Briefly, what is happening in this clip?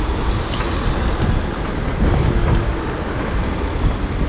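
Outdoor city street ambience: a steady low traffic rumble with wind buffeting the microphone.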